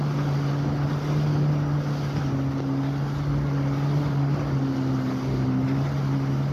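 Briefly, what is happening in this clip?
Jet ski engine running steadily at speed.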